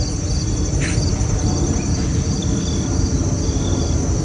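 Insects trilling steadily in a high, continuous pitch, with shorter chirps repeating over it, above a low outdoor rumble.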